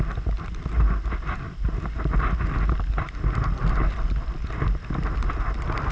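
Wind noise on the microphone of a skier moving fast, with skis hissing and swishing through deep powder snow.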